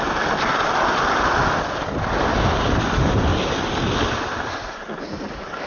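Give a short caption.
Wind rushing over a chest-mounted action camera's microphone while skiing fast, mixed with the hiss and scrape of skis on groomed snow.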